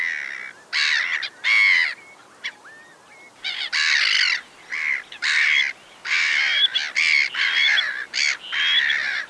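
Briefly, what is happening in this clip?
A flock of birds calling: a quick, overlapping series of short, raspy calls from many birds at once, never pausing for long.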